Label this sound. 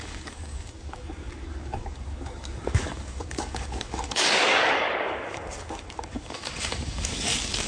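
gunshot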